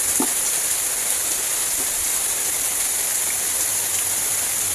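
Steady rushing noise like running water, with a high hiss above it, and one short faint sound about half a second in.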